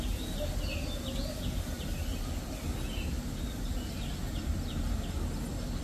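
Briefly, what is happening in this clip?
Outdoor woodland ambience.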